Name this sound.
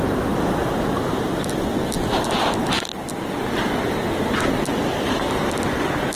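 ambient noise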